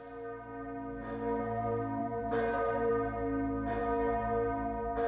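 Church bell ringing, fading in at the start, then struck again about every second and a half while the earlier strokes keep ringing.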